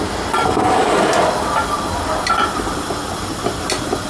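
Glass canning jars and metal lids being handled and a hand-held capping tool fitted onto a jar. There is a sharp click at the start, a short clatter about a second in, and a couple of lighter clicks later.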